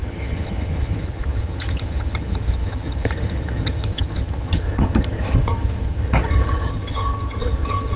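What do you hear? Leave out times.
Chunky glitter shaken from a shaker bottle, rattling and pattering in a dense run of tiny ticks onto paper and a Mod Podge-coated stainless steel tumbler, with a few louder clicks.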